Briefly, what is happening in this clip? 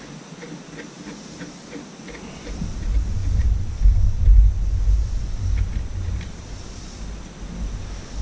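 A flywheel puller being threaded by hand onto an outboard motor's flywheel.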